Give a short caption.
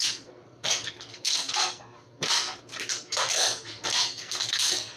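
Beatboxing.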